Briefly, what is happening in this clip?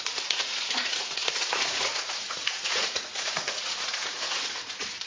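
A yellow padded paper mailer being pulled open by hand, its paper crinkling and crackling without pause.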